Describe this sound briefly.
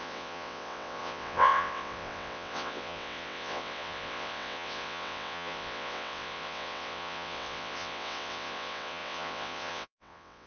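Shallow river water running steadily over stones.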